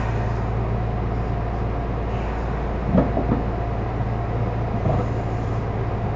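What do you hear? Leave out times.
Meitetsu 6500-series electric train car Mo 6461 with a steady hum and a held tone from its equipment. Air hisses several times, sounding like the air brakes, and there are a few sharp thuds.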